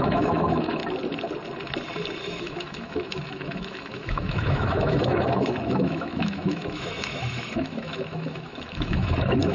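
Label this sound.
scuba bubbles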